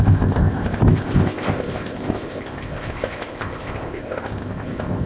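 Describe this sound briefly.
Wind buffeting the microphone in low gusts.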